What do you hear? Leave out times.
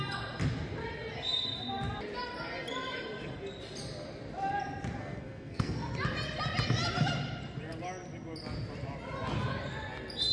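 Basketball game in a gym: a basketball bouncing on the hardwood floor as it is dribbled, mixed with players' shouts and calls that echo around the hall.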